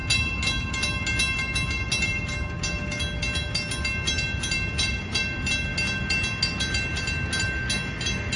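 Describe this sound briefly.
Railroad crossing warning bells ringing in a fast, even repetition, over a steady low rumble.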